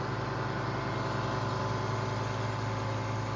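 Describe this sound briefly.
Frick circular sawmill running, engine-driven.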